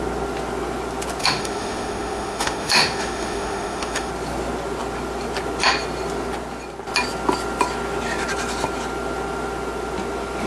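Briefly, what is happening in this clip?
A utensil knocking and scraping against a ceramic bowl in a few separate clinks.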